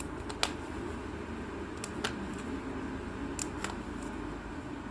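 A handful of short, sharp clicks scattered at irregular intervals as the stitches of a trouser hem are cut while it is unpicked, over a steady background hum.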